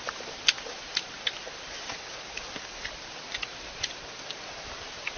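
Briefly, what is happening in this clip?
Irregular little clicks and smacks of people chewing and eating fish with their fingers, over a faint steady hiss.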